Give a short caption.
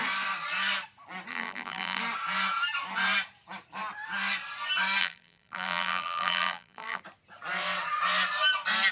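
A flock of domestic geese honking almost without pause, many loud calls overlapping, with a few brief lulls.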